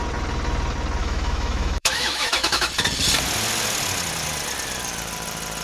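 Diesel tractor engine running with a fast, low chug. About two seconds in it cuts off abruptly and a louder engine sound takes over, then slowly fades and falls in pitch.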